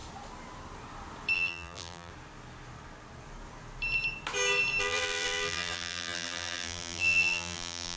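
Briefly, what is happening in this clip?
Flysky 9x transmitter with ER9X firmware giving short high beeps and a short multi-tone alert as its three-position switch is clicked, while the model's aileron servos run slowly and whir as the flaperons droop and rise.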